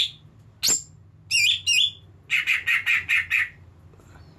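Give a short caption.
Caged male cucak ijo (greater green leafbird) singing in loud bursts: sharp chirps and whistled notes.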